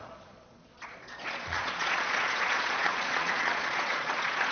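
Audience applauding: faint clapping that starts about a second in and goes on steadily.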